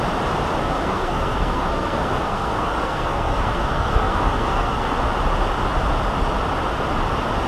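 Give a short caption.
Steady wind rumbling on the microphone over surf washing up on the beach, a constant rushing noise with no speech.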